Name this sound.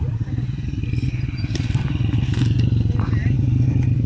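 engine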